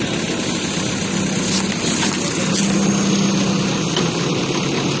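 Diesel engine of a JCB backhoe loader running steadily, with a few brief clicks partway through.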